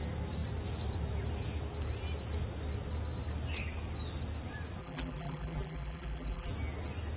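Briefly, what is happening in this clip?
Insect chorus in hill grassland: a steady high shrill that pulses in a slow, even rhythm, over a low rumble.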